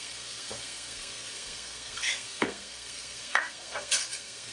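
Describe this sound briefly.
Dishes and cutlery clinking now and then as they are washed by hand in a kitchen sink under a running faucet, with faint water hiss throughout.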